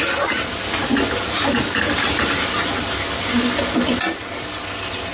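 Metal spatula stirring and scraping onions and ground spices frying in oil in a kadai, with a steady sizzle. Scrapes come every second or so, the loudest about three and a half seconds in.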